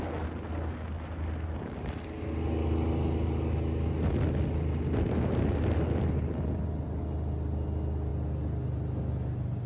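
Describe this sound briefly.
A boat's outboard motor running under way, with wind and water noise over a steady low hum.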